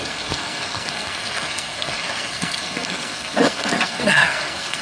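Steady outdoor hiss, with a few soft knocks and rustles near the end as a man handles the plywood form around a concrete pole base.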